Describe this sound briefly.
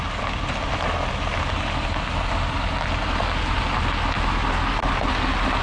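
Chevrolet Silverado HD pickup towing a travel trailer, rolling slowly over a gravel road. The tyres crunch and pop on the stones over a low engine rumble, getting louder as the rig passes.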